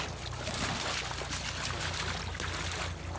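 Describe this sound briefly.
Creek water running and splashing as two redbone coonhounds thrash in the shallows over a caught raccoon.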